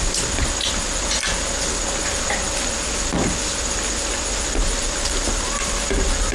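Eating by hand: fingers scooping ghugni muri (puffed rice with yellow pea curry) off plates, with chewing and irregular small clicks and taps, over a faint steady hum.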